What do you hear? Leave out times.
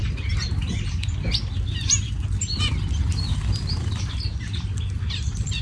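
A mixed flock of aviary finches chirping and twittering with many short, high calls, over a steady low rumble.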